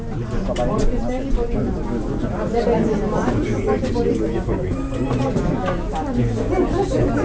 Soundscapes > Indoors
Audience taking seats before a theatre performance
Audience talking while taking their seats before a theatre performance. Indoors small venue. This a Greek audience but what they saying is hardly understandable. Its very difficult (and highly improble) to understand what they are saying even if you are a native speaker of Greek. So, this is very useful for use as a small crowd of any language. Recorded with a Tascam DR-05X portable mini recorder.
Audience, crowd, people, small-crowd, talking, voices